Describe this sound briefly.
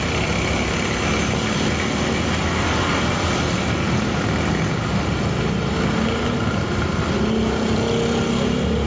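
Street traffic: motorcycle and other road-vehicle engines running in a steady din.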